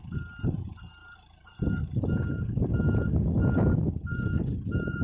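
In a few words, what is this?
backhoe loader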